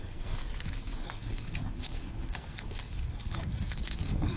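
Steady low rumble of wind on the microphone, with light clicks and a small splash of water at the canal edge as wet hands are rubbed together.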